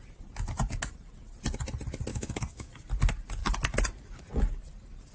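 Typing on a computer keyboard: several quick runs of key clicks, spread over a few seconds.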